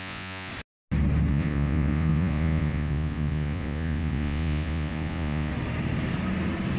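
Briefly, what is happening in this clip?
Water of the Trevi Fountain pouring and splashing over its rock cascades into the basin, a steady rushing hiss.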